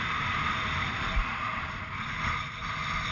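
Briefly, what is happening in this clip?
Wind buffeting the microphone of a body-worn action camera: a steady, loud rushing and rumbling, with a couple of faint knocks.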